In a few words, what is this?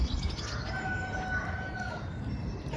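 rooster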